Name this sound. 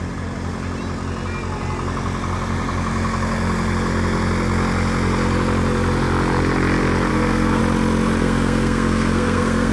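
aircraft engine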